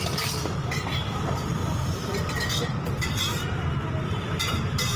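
Busy street-stall ambience: a steady low traffic rumble with occasional clinks of dishes and utensils.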